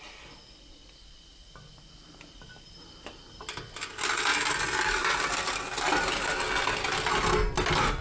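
Old metal-framed door with a patterned glass panel being pulled open, scraping and rattling for about five seconds. It starts about three and a half seconds in and is loudest near the end.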